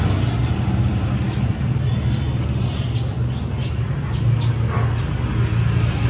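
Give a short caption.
A steady low engine rumble, even in level throughout.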